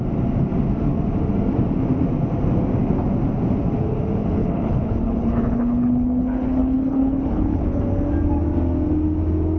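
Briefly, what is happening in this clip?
Running sound inside a JR West 201 series electric train's motor car: steady wheel-on-rail rumble.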